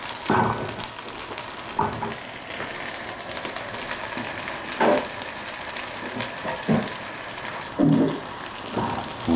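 Hake fish cutlets sizzling in oil in a frying pan: a steady hiss, broken by several short knocks, the loudest about eight seconds in.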